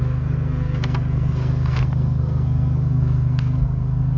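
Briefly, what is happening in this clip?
Steady low drone of a running motor, with scattered knocks and taps of hand work on metal flashing and the shingles.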